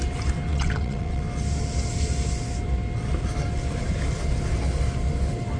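Electric potter's wheel running with a steady low hum and a thin whine, while wet clay squishes under the hands as it is centered. A short hiss comes about two seconds in.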